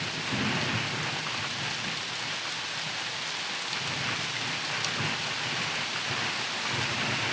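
Thunderstorm ambience: a steady hiss of rain with low thunder rumbling underneath, swelling and fading now and then.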